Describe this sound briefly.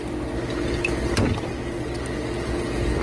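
A vehicle engine idling steadily, with a few sharp clicks and knocks as a hood is opened and jumper-cable clamps are handled at a battery.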